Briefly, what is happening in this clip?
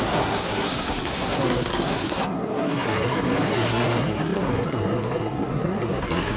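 Thunderstorm: loud, continuous rumbling thunder with rain falling.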